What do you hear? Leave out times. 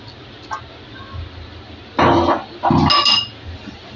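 Kitchen dishware clinking against a cooking pot: a sharp tap, a few faint knocks.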